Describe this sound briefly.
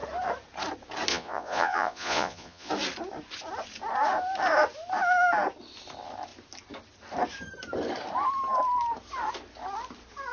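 Akita puppies whimpering and yipping in many short, high calls that rise and fall in pitch as they play-wrestle, among scratching and knocking sounds.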